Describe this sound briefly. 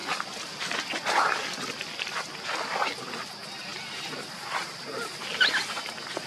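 Long-tailed macaques moving over dry leaf litter.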